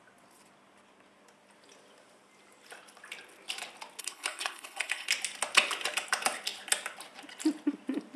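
Kitten pawing and splashing the water in a cat drinking fountain: quiet at first, then a quick, irregular run of splashes and wet slaps from about three seconds in that dies down near the end.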